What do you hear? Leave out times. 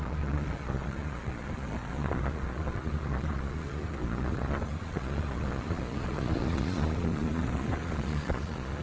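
Steady wind buffeting the microphone over the noise of a moving vehicle, a loud, constant rumble with no clear pauses.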